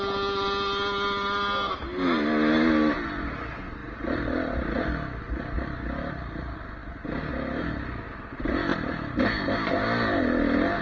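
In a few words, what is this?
dirt bike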